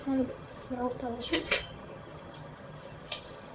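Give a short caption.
A spoon clinking and scraping against a small food container, with a few separate clinks.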